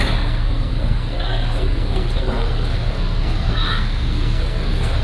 福澳村, Nangan Township - Small Square
In the Small Square, Square in front of the community, Traffic Sound